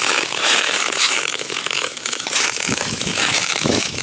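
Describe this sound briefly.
Bauer hockey skate blades scraping and gliding over rink ice close to the microphone: a continuous crackling scrape of stride after stride.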